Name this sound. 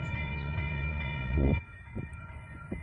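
crossing bell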